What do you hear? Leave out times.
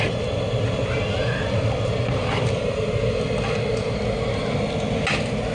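A metal ladle stirring chopped vegetables in a large aluminium cooking pot, giving a few scattered clanks against the pot, over a steady low rumble.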